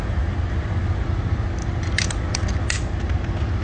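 Light metallic clicks from a .22 Brocock PCP air rifle being handled and readied, a quick cluster of them followed by one sharper click near three seconds in, over a steady low rumble.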